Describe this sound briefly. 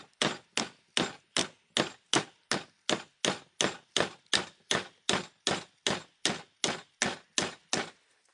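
Thrunite Archer 2A flashlight used as a hammer, striking 12-penny nails into a pressure-treated 2x4.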